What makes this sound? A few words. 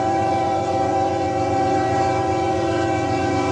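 train horn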